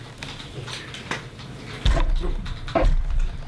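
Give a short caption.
Low thumping and rumbling handling noise from the camera being adjusted and reframed.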